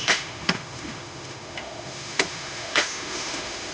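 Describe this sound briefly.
A mature coconut struck with a heavy curved chopper blade to crack its shell.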